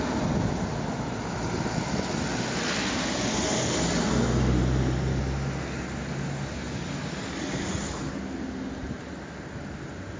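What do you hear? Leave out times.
Street traffic: cars passing one after another on the road beside the tram tracks, each swelling and fading.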